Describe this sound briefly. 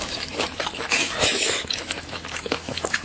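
Close-miked wet mouth sounds of biting, sucking and chewing on a soft braised blood sausage: a dense run of irregular clicks and smacks.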